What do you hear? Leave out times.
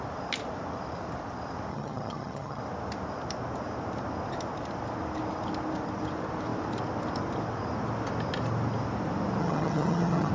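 Plastic air-intake duct and airbox being worked loose by hand under the hood.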